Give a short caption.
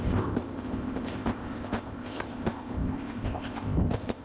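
Boxing gloves landing in sparring: irregular sharp slaps of punches on guards and body, a dozen or so, over a steady low hum.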